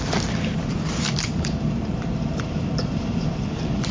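A person chewing a mouthful of burger, with a few short wet mouth clicks, most of them in the first second and a half.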